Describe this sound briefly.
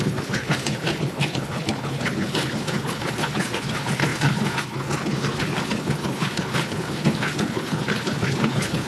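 Whirlpool Ultimate Care II top-load washing machine agitating a load of clothes in water: a steady motor hum under constant sloshing and splashing as the agitator swings back and forth. The agitator and auger are working as they should after the repair, driving the clothes down into the water.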